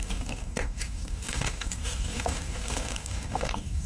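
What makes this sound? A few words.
gym chalk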